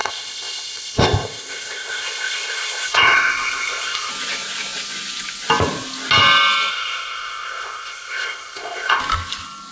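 Turmeric sizzling in hot oil in a large stainless steel stockpot while it is stirred with a wooden spoon, the spice frying in the oil. The spoon knocks against the pot a few times, and after each knock the pot rings and fades out; the knocks at about three and six seconds in are the loudest.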